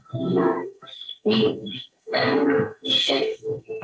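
A person's voice talking in short phrases, with no clear words.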